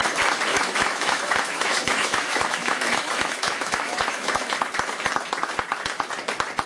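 A small audience applauding, many hands clapping at once; the applause slowly dies down, thinning to scattered single claps near the end.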